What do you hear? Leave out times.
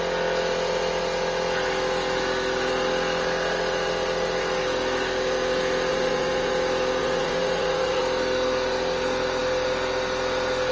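Small airbrush air compressor running with a steady motor hum, under the even hiss of air from the airbrush spray gun.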